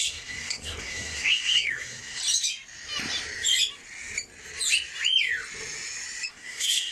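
Cockatiels and other small cage birds calling: repeated rising-and-falling whistled calls every second or two, over steady high-pitched chirping chatter.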